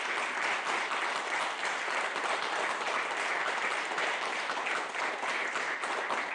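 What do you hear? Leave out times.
Audience of families and friends applauding, many hands clapping in a steady, even round that starts suddenly.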